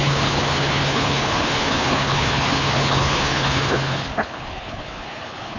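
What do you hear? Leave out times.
Steady rush of a mountain waterfall.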